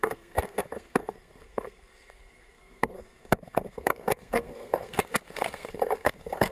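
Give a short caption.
Sea spray and waves breaking over a camera low on the hull of an IMOCA 60 racing yacht sailing fast through rough water.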